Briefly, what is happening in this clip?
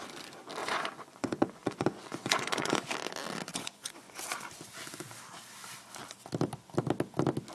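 Fingertips tapping and scratching on a stack of magazine pages and bending and rustling their edges: small crinkly taps and paper rustles in irregular busy spells with sparser stretches between.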